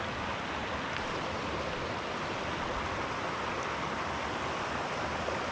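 Steady rushing of stream water, an even hiss that holds constant, with one faint click about a second in.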